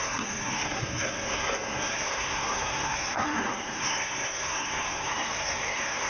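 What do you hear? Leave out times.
Several 1/8-scale off-road RC buggies racing together on a dirt track, a steady high-pitched whine from the pack.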